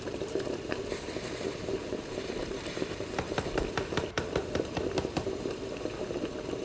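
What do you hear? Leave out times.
Chicken simmering in a pan of liquid, bubbling steadily.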